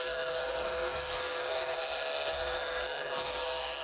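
Electric dog-grooming clipper fitted with a #30 blade, running steadily with an even hum as it trims matted fur from between a dog's paw pads.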